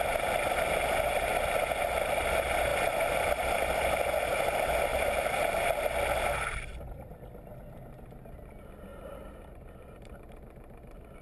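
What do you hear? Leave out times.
A yacht's 16-inch two-bladed folding propeller and its engine, heard underwater: a loud, steady drone with many even tones while the propeller turns under power.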